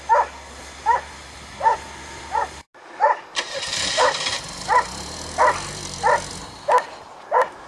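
A dog barking over and over, about a dozen barks a little under one a second, over a small engine running steadily. The sound cuts out completely twice for a moment, a little past two and a half seconds in and about seven and a half seconds in.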